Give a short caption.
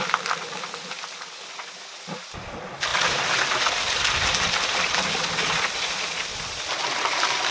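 Water pouring and splashing from bamboo pipe spouts into a pool: a steady rushing that jumps abruptly in level several times.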